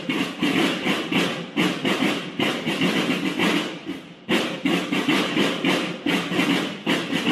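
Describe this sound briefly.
Snare drums of a Mexican banda de guerra playing a fast, dense march cadence.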